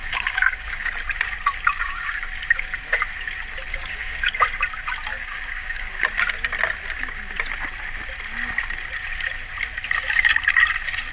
Underwater sounds of Vltava - freezy early evening
Sounds of Smichovs river bank in the very cold early evening. Recorded with two underwater microphones.